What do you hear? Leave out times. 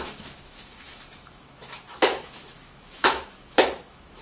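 A crow pecking food out of a metal tin, its beak striking the tin in a run of sharp, irregular taps, often two or three in quick succession, with short pauses between bouts.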